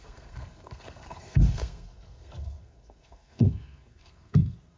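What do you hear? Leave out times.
A few dull thumps and light knocks, the kind made by handling and bumping around in a cramped cabinet space.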